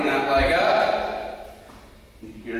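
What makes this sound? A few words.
voice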